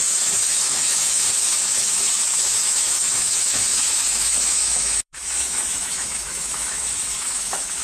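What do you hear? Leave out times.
Chicken drumsticks frying in hot oil in a frying pan: a steady sizzle.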